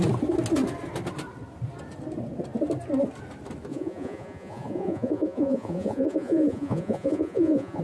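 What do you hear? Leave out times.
Andhra pigeons cooing, a male's repeated courtship coos.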